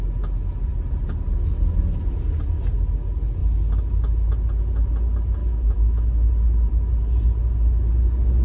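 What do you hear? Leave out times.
Steady low rumble of a car's engine and tyres on the road, heard from inside the cabin.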